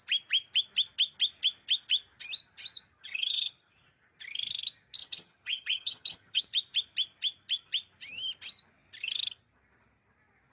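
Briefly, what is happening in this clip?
Cucak ranting (blue-winged leafbird) giving its fighting challenge call.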